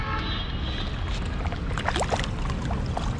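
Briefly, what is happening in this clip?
Low, steady rumbling of water and wind noise on the microphone as an action camera is pushed into the pond water.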